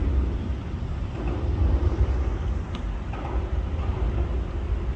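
Wind buffeting the microphone outdoors on open water: a steady low rumble with a rushing hiss.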